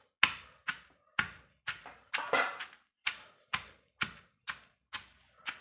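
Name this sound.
mortar and pestle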